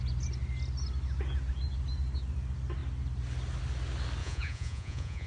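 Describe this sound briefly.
Eurasian wren singing.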